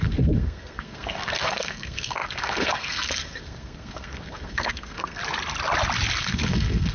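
Hands splashing and sloshing in a shallow stream over the trickle of running water, with the loudest bursts of splashing about one and a half and two and a half seconds in. Low rumbles come just at the start and again near the end.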